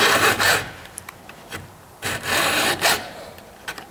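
Two forward strokes of a hand file guide holding a round file and a flat file across a chainsaw chain, sharpening the cutting tooth and lowering the depth gauge in the same pass. Each stroke is a rasping scrape of under a second, about two seconds apart.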